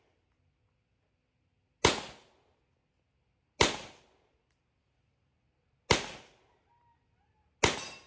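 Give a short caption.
Pistol shots.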